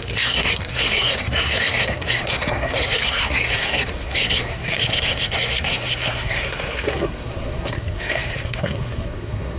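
A small hooked fish splashing and thrashing at the water's surface as it is reeled in through shallow weedy water, an irregular fizzy splashing that dies down about seven seconds in. A steady low rumble of wind on the microphone runs underneath.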